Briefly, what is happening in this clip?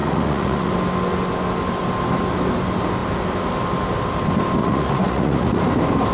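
Tobu 8000 series electric train running, heard from inside motor car MoHa 8270: a steady hum of traction motors and wheels with a steady whine.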